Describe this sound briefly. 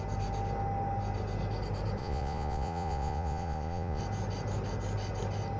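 K390 steel edge of a Spyderco Endura being stroked across a fine-grit Venev F800 sharpening stone, a quiet scraping in runs of quick strokes with short pauses between, as the edge is refined toward a polish.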